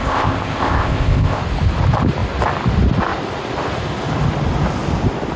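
Gusty wind buffeting the camera microphone, a low, irregular rumble with the strongest gusts near the middle.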